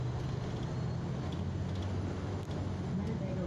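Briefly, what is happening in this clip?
Cabin noise inside a 2020 Gillig BRT hybrid-electric transit bus under way.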